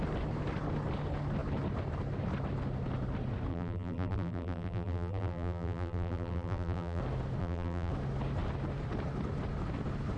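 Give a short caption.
Motorcycle engine running steadily under way, with wind noise on the microphone.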